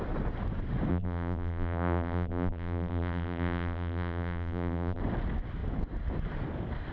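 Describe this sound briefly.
Wind buffeting an action camera's microphone as a mountain bike rides fast along a dirt trail, over a steady rumble with small rattles from the bike and tyres on the rough ground.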